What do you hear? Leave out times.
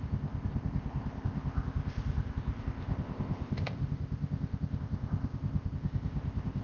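Vehicle engine running steadily close by: a low, evenly pulsing rumble.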